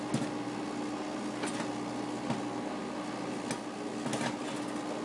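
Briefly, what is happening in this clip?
Kobelco SK30SR mini excavator's diesel engine running steadily while its mini crusher attachment breaks a concrete wall, with a handful of sharp cracks and crunches of concrete scattered through.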